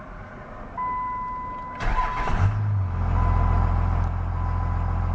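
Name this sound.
diesel engine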